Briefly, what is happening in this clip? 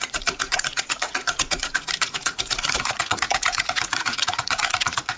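A fork beating wet batter in a stainless steel bowl: quick, even clinks of the fork against the metal mixed with the wet slap of the batter.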